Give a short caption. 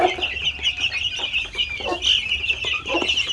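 A flock of young mixed Índio Gigante and Brahma chicks peeping constantly in a dense high-pitched chorus as they crowd the feeder. The chicks are hungry and frantic for feed.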